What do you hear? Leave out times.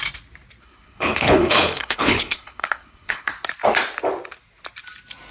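Scattered clicks, taps and light scrapes of hands working a key fob's plastic shell and a small screwdriver against a wooden table, as the fob case is fitted back together after a battery change.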